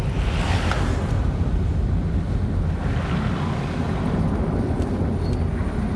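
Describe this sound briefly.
Car driving, with a steady low rumble of road and wind noise.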